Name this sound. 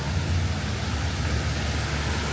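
noise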